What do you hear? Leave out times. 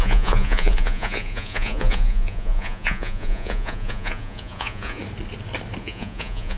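Close-miked eating sounds: chewing and wet mouth clicks as chicken dum biryani is eaten by the spoonful, with the spoon scraping in the paper cup.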